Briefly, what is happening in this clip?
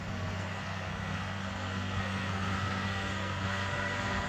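A John Deere combine harvester drives closer across the field.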